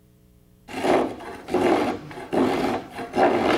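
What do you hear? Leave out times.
Spokeshave shaving a bevel onto the edge of a plywood station mold.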